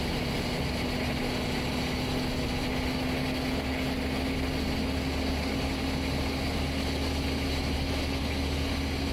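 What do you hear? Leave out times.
The Scania N94UD double-decker bus's nine-litre five-cylinder diesel engine running with a steady drone, heard from inside the lower deck.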